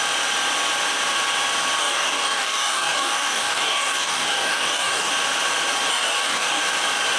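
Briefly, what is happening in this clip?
Revent 724 G double rack gas oven running.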